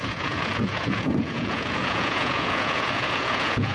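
Aerial fireworks shells bursting overhead: a dense crackling hiss from the glittering stars grows louder after the first second, cut by a few sharp booms around a second in and another near the end.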